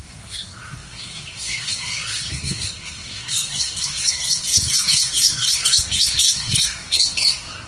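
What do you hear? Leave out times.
Wild birds calling.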